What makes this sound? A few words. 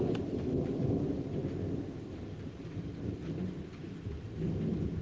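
thunder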